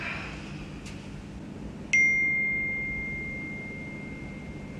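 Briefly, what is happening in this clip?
Smartphone text-message notification.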